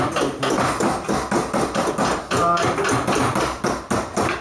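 Several hammers striking sheet metal over steel stakes at once, as bracelets are formed by anticlastic raising. The strikes come several a second, overlapping and irregular.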